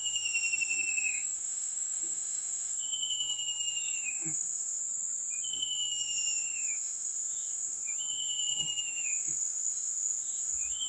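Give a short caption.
Steady high-pitched drone of insects such as crickets or cicadas.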